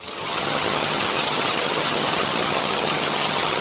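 Rain falling steadily, an even hiss with scattered drop taps, fading in just after the start.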